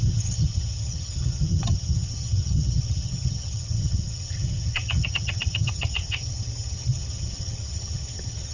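Steady high-pitched chorus of insects such as crickets, over a low rumble on the microphone. About four and a half seconds in, a quick series of about ten sharp chirps sounds over roughly a second and a half.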